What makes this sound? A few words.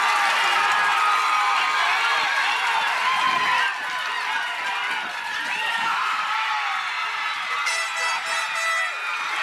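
crowd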